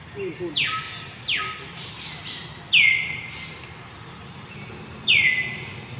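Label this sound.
bird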